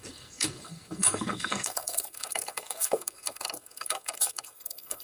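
Irregular light metallic clicks and taps of a spark plug socket and extension bar being handled and turned as a spark plug is screwed into the engine's cylinder head, with two sharper clicks about half a second and just over a second in.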